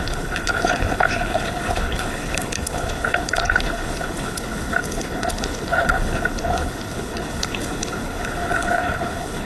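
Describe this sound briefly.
Underwater sound picked up by a camera mounted on a speargun.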